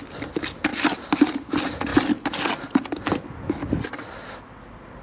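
Small trowel stirring runny Easi-Fill filler and scraping it around the inside of a plastic bucket: a quick, irregular run of scrapes and wet slaps that stops about four and a half seconds in. The mix is still slightly too runny.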